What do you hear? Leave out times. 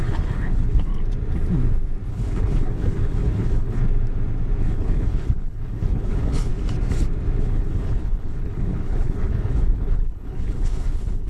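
Steady low rumble of a taxi driving along, heard from inside the cab.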